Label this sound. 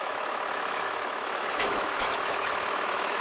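engine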